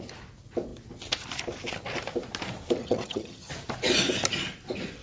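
Marker writing on a whiteboard: a run of short, irregular scratching strokes, with a longer, louder stroke about three and a half seconds in.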